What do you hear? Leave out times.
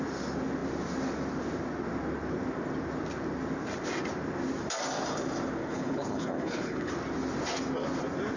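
Wire mesh welding machine running, with a steady hum as welded wire mesh winds onto its steel roller. A few sharp metallic clicks come through.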